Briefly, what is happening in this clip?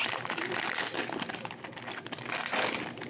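Foil trading-card pack wrapper crinkling and tearing as it is ripped open by hand. It comes in two stretches of rustling with sharp crackles, after a few light handling clicks.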